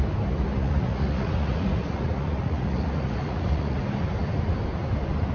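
Steady low rumble of city background noise with no distinct events.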